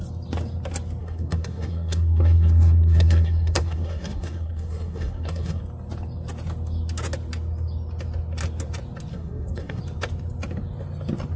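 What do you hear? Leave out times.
A small hand screwdriver tightens screws into the plastic pressure-switch housing of a Shurflo 4048 water pump, giving quiet, scattered clicks and taps.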